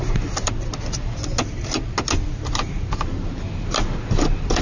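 Handling noise: about a dozen light, sharp clicks and taps at irregular intervals over a faint low rumble, the loudest about two and four seconds in.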